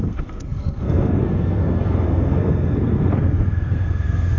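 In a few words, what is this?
motorcycle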